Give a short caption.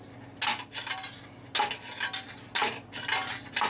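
A long steel rod rammed repeatedly down inside a stock Harley exhaust pipe, clanking metal on metal against the catalytic converter core to knock it out.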